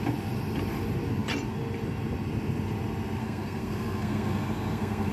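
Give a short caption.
Hitachi amphibious excavator's diesel engine running steadily under load while its boom and bucket work. A few short sharp metallic clicks are heard along the way.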